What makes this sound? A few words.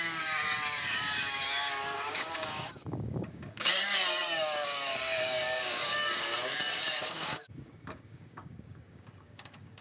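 angle grinder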